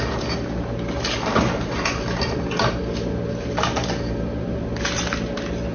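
Metal tongs clinking against a steel cooking pot as boiled crab pieces are lifted out and dropped into a plastic colander: a sharp metallic click every second or so, over a steady low hum.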